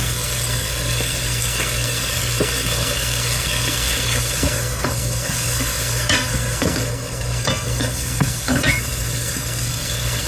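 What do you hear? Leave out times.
Ground turkey sautéing in hot olive oil on high heat, a steady sizzle.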